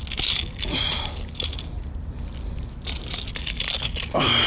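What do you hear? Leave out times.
Clicks and scrapes of pliers and a metal fish gripper working a lure out of a barracuda's mouth, over a low wind rumble on the microphone.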